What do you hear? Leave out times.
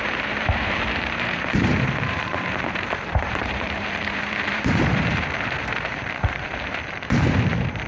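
Fireworks going off.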